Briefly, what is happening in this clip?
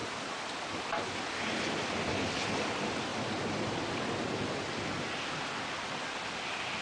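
Steady rain falling in a thunderstorm, an even hiss throughout.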